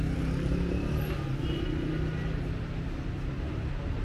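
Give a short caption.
Street traffic going by, a steady low rumble of cars.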